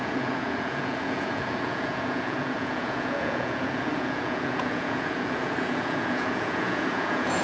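Steady machine hum and hiss of repair-shop background noise, with a brief faint clatter near the end.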